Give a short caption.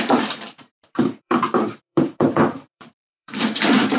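Hard plastic parts of a new wet-and-dry vacuum cleaner knocking, clicking and scraping against its plastic drum as they are unpacked and handled, with some rustling of packaging: a string of short knocks with gaps between them.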